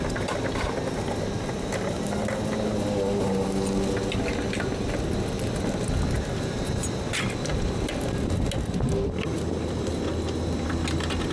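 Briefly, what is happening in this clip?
Scattered small clicks and knocks of hand work on rubber fuel hoses and metal hose clips under a car.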